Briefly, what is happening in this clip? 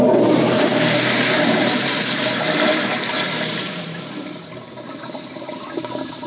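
Flush toilet flushing a bowl packed with wads of toilet paper: a loud rush of water that dies away.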